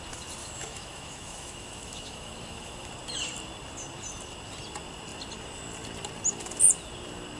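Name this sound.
songbird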